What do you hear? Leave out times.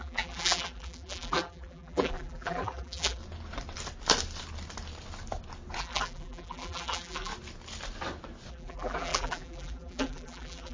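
Hands tearing and crinkling the clear plastic wrapping off baseball card packs, a dense string of sharp crackles and rustles.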